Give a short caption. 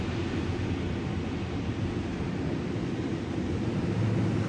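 Arkansas & Missouri ALCO diesel locomotive's air horn.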